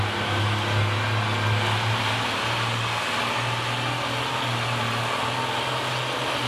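Oliver Super 88 tractor engine running steadily under load at a fairly even pitch while it starts to pull the weight transfer sled.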